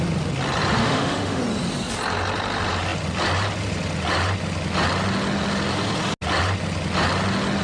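Heavy truck engine running steadily, its pitch stepping up and down, with several short hissing bursts like air brakes letting off. The sound cuts out for an instant about six and a half seconds in.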